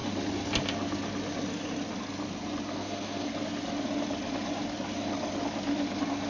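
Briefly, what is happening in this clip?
Fensa turbine washing machine washing a load: its motor hums steadily as the impeller churns the soapy water.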